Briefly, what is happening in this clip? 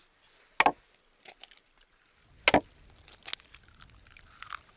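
Eggs knocked against the rim of a wooden bowl to crack them.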